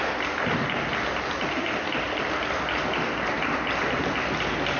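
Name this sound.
applause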